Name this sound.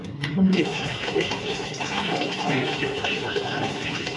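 running water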